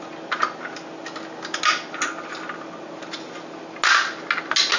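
Key clicking and turning in the sticky lock of a Notifier NBG-12LX fire alarm pull station, then about four seconds in a loud plastic snap as the housing is unlatched and opened, followed by a few lighter clicks.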